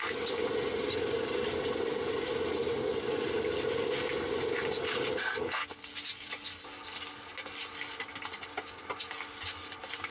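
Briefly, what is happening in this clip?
Grout float scraping and clicking across porcelain floor tile as grout is worked into the joints.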